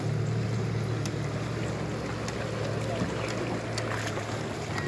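Low, steady drone of a boat motor running slowly nearby, stronger at first and weakening after about two seconds, over lapping water with a few small splashes and knocks.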